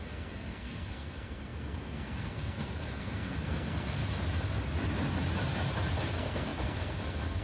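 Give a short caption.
Freight cars of a Norfolk Southern train rolling past at speed, steel wheels rumbling on the rails in a continuous noise.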